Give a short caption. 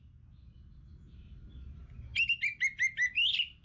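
Orange-headed thrush singing.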